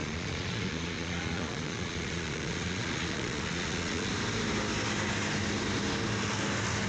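Night street ambience: a steady rumble and hiss of distant traffic, growing a little louder past the middle.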